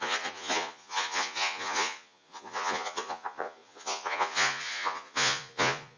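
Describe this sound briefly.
Plastic food-packaging tray and film crinkling and crackling as hands pull and peel at it, in irregular spells with short pauses.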